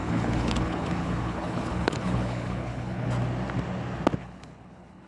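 A motor vehicle's engine running steadily nearby, with a sharp click about two seconds in and a louder one just past four seconds. The engine sound then fades away over the last second.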